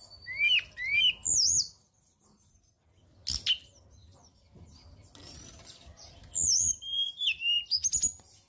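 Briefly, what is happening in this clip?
Caged tledekan gunung (hill blue flycatcher) singing: bursts of very high, quick whistled notes, many sliding down in pitch, separated by short pauses.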